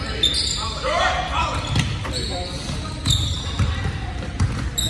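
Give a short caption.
A basketball bouncing on a hardwood gym floor during a game, with indistinct shouts and chatter from players and spectators echoing in the large hall.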